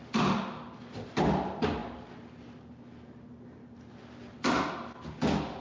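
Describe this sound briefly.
Snowboard training board knocking down onto a balance bar and the floor mat as jib tricks are done.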